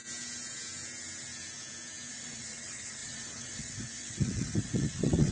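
Electric tattoo machine buzzing steadily as its needle works ink into skin. Louder, irregular low sounds join in about four seconds in.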